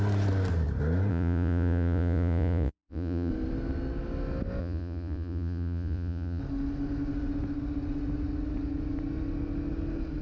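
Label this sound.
snowmobile engine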